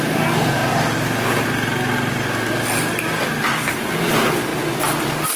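Manual pull-cord food chopper whirring as its cord is pulled, the blades spinning through the contents with a few clicks; the whirring stops abruptly near the end.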